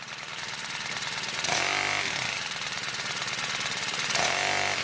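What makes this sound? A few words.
small engine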